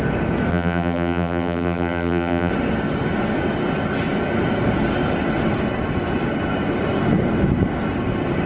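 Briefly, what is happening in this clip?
Steel bascule railway bridge's lifting machinery running as the counterweighted leaf moves: a steady low rumble with a faint constant whine over it.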